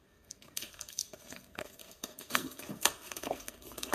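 A violin-shaped molded treat being peeled out of a soft silicone mold: a run of sticky crackles and crinkles, with one sharp snap about three seconds in.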